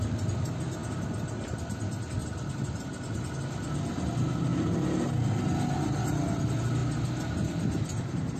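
Steady street traffic noise, with motor vehicle engines running.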